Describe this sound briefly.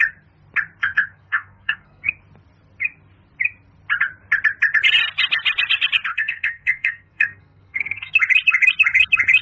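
Yellow-vented bulbul calling.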